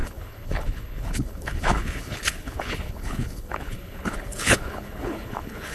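Footsteps of a person walking on a gravel and dirt lane, about two steps a second, a few of them sharper crunches.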